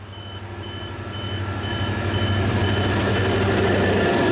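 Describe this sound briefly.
Diesel-hauled heritage passenger train passing close, led by a Victorian Railways C class diesel-electric locomotive.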